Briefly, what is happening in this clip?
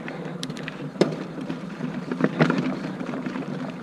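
Mountain bike riding along a dirt trail: steady tyre and wind noise, with sharp rattles and knocks from the bike over bumps.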